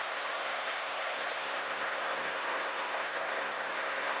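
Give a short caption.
Steady rushing roar of jet aircraft noise and airflow, heard from aboard an aircraft in flight.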